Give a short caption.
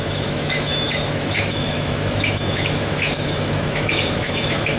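A group playing small hand percussion at once.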